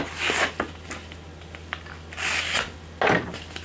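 A small knife blade slitting open a padded mailer envelope: two scraping cuts of about half a second each, with a few sharp clicks and a louder knock just over three seconds in.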